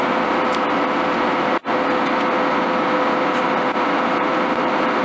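TIG welding arc tacking the seam of a rolled 304 stainless steel sheet-metal tube: a steady hiss with a faint even hum, breaking off for an instant about two seconds in.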